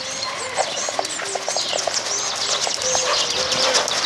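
Wild birds singing, many quick high chirps and trills, with soft, scattered hoofbeats of a horse moving over arena sand.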